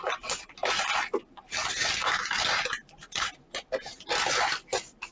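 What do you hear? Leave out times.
Origami paper rustling and crinkling as hands fold and crease a many-layered paper model, in irregular bursts with brief silent gaps between them.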